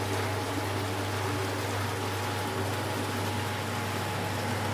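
Whirlpool bathtub's jet pump running with a steady low hum, the water churning and bubbling hard in the tub.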